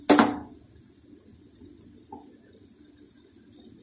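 A cooking spoon knocks once against a metal frying pan of minced chicken, a sharp clink about a third of a second in, followed by only a faint low background hum.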